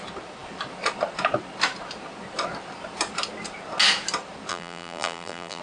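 Small plastic and metal model-kit parts being handled and fitted, giving a string of irregular light clicks and taps, with one sharp, much louder click a little past the middle. These are the sounds of a clear plastic rear side window being seated into a model car body.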